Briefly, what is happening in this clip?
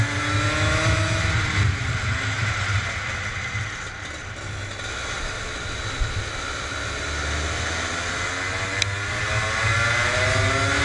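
Rotax Junior kart's 125 cc single-cylinder two-stroke engine racing at full load, heard from on board, its pitch climbing as it revs out and dropping back again, over and over.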